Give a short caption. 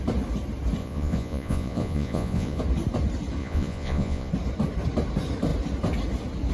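Gatwick Express Class 387 electric multiple unit running past over the points, its wheels clattering continuously over rail joints and crossings above a low rumble.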